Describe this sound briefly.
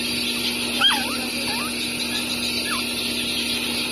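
Newborn puppies, six days old, squeaking and whimpering while nursing: short high squeaks that rise and fall in pitch.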